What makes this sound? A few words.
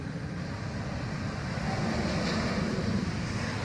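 jet engine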